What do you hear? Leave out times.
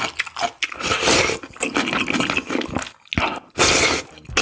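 Close-miked eating sounds: a man slurping and wetly chewing soupy knife-cut noodles in spicy broth, a dense run of small wet smacks and clicks with brief pauses, with light scrapes of wooden chopsticks.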